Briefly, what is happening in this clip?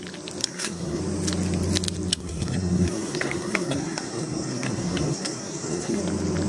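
A cat eating wet food from a metal dish, with many small wet chewing and lapping clicks.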